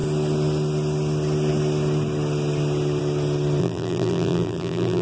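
Outboard motor of a small open boat running steadily at speed, a constant drone that holds one pitch, with water rushing past the hull.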